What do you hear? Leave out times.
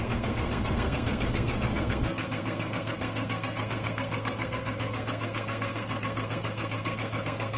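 Small model Stirling hot-air engines running, a quiet, steady mechanical patter with a fast regular pulse.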